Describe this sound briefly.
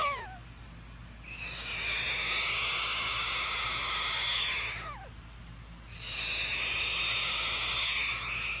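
Cockatoo hissing next to a person's ear.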